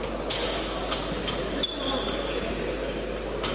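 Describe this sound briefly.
Weight plates and collars being loaded onto a barbell's steel sleeve: a few sharp metallic clinks and knocks spread through, some ringing briefly.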